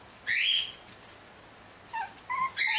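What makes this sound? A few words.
puppy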